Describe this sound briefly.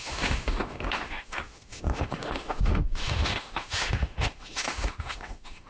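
Paper pages of a book being turned quickly one after another: a run of short papery swishes and flaps, some louder than others.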